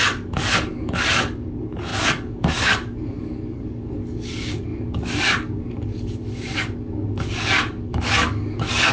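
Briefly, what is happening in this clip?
Wooden craft stick scraping spackle across a drywall patch: a run of about sixteen short scraping strokes.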